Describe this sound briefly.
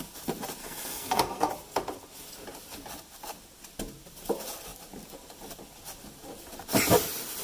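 Hands working a half-inch hose onto a mower engine's plastic oil-drain nipple: scattered rubbing, scraping and small clicks in uneven clusters with short pauses.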